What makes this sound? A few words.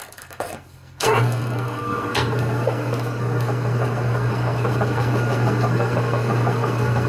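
metal lathe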